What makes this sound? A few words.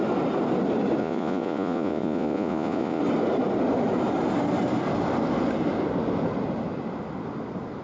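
steam train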